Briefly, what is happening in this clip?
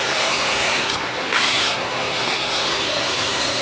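Hobby knife blade drawn along foam board, a steady scratchy rasp as it cuts a V-notch beside a score line without going all the way through.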